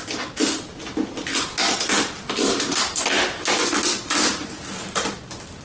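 Protective plastic film being peeled off a new upright vacuum cleaner's body, crinkling and crackling in irregular bursts.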